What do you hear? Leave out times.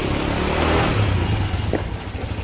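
Motorcycle engine running nearby, a steady low drone.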